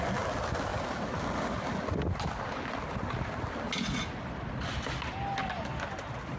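Skateboard rolling and clattering on stone paving, with several sharp knocks and smacks as the rider loses his footing and falls; the loudest smack comes about three and a half seconds in. A steady city-street hum runs underneath.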